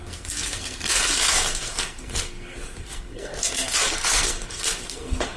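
Foil trading-card pack wrappers crinkling and tearing as Panini Mosaic Fast Break packs are opened and the cards handled, in several short bursts. The loudest come about a second in and again around three and a half to four and a half seconds in.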